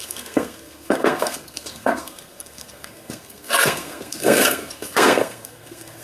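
Small hard clinks and knocks of metal tools and parts being handled on a workbench while a replacement capacitor is fitted into an ATX power supply's circuit board. About half a dozen separate sharp taps, the loudest about five seconds in.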